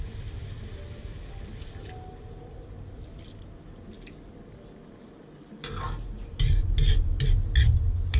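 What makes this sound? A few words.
wok stirring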